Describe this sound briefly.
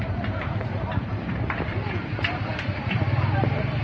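Soundtrack of a roadside phone video: a vehicle engine running low and steady, with distant voices of onlookers and scattered sharp claps that sound like people clapping.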